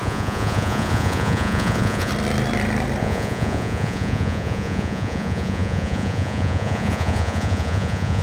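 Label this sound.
truck engine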